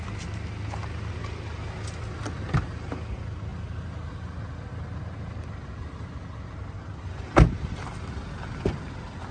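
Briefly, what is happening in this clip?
Steady low rumble, broken by a few sharp knocks.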